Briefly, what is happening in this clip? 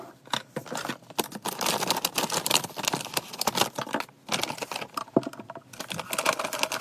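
Freeze-dried chicken necks and cat treats clattering and clinking into a glass jar, mixed with paper and foil pet-food pouches rustling and crinkling, in irregular bursts.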